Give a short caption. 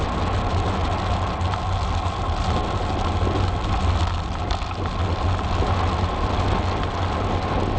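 Steady, loud rush of wind on the microphone with rolling noise from a cross bike being ridden along a road, unbroken throughout.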